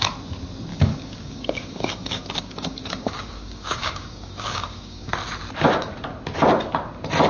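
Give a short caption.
Knife chopping food on a cutting board.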